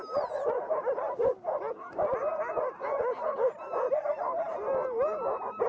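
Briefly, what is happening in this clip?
A team of harnessed sled huskies barking and yipping all at once in a constant, overlapping chorus: the clamour of sled dogs hitched up and waiting to run.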